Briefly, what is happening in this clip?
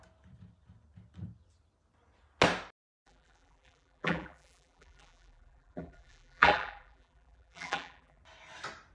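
Pine boards and blocks set down and shifted on a plywood workbench top.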